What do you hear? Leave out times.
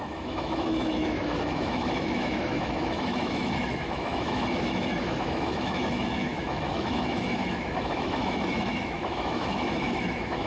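Avanti West Coast Class 390 Pendolino electric train passing through a station at speed.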